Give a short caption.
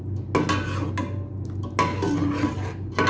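A ladle stirring molokhia stew in a stainless steel pot, scraping around the pot with four louder clinks against its side.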